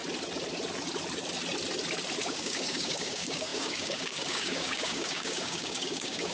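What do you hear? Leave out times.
Shallow water in a drained koi tank splashing and trickling as it is stirred by wading legs and a hand net scooping koi, with a few sharper splashes.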